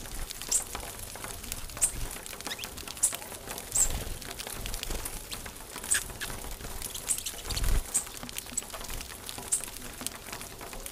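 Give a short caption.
Flock of saffron finches feeding on grain scattered over a board feeder: a faint patter of beaks pecking at the seed and board.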